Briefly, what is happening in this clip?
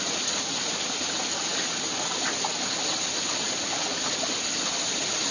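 Small waterfall splashing down between boulders into a rocky stream pool: a steady rush of falling water.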